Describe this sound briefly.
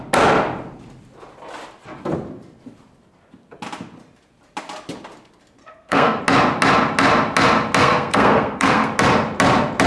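Hand hammer driving nails into wooden boards: a few scattered knocks.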